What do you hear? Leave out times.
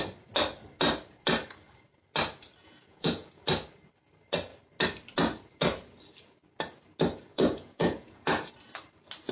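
Small carving hatchet chopping into a silver birch blank resting on a wooden stump.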